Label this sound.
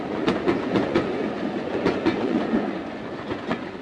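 steam train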